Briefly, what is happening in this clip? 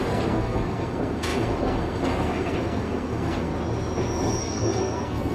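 JR West Series 103 commuter train running, heard from inside the passenger car: a steady rumble of wheels and motors on the rails.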